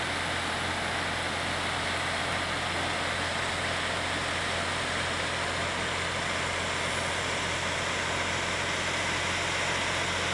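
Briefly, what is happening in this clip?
Heavy vehicle engines running steadily at idle, a constant low hum under an even hiss.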